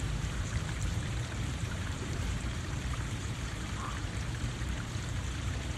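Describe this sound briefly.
Steady, unbroken rush of running water.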